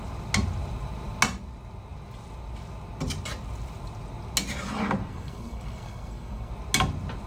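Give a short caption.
Metal spatulas tossing and scraping rice-vermicelli noodles around a steel wok.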